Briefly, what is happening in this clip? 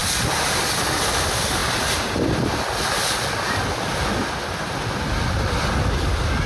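Wind buffeting the microphone over the steady rush of water around a moving tour boat.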